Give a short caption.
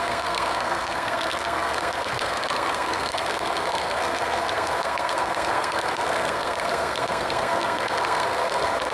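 Freight train rolling through a rail yard: steady running noise of the cars, with irregular sharp clicks of wheels over rail joints and a steady high whine.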